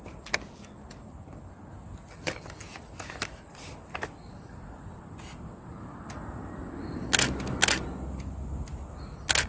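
Handling noise from a handheld camera: scattered soft clicks and knocks, the loudest two about seven and seven and a half seconds in, over a faint low rumble that swells in the second half.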